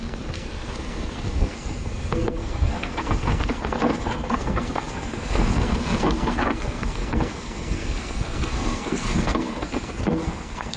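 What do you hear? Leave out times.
Mountain bike riding down a dirt trail: a steady rumble of tyres and wind on the microphone, with frequent knocks and rattles from the bike over rough ground.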